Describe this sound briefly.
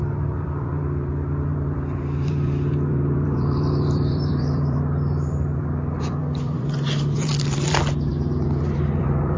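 Steady low mechanical hum of a running motor.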